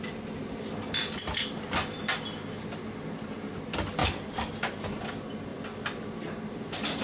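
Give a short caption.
Scattered clinks and knocks of dishes, glassware and utensils at a food counter, over a steady hum.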